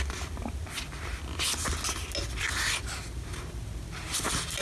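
Pages of a small paperback booklet being turned by hand: several short papery rustles and swishes, the loudest near the end.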